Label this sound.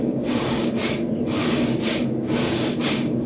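breathing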